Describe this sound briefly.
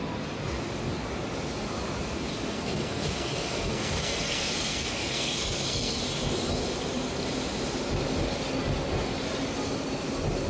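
Hanshin 5001-series chopper-controlled commuter train moving along the platform and past.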